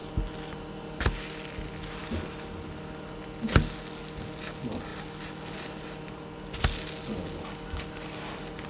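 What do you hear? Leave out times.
Pancakes sizzling in a stainless steel frying pan as a wooden spatula flips them one by one.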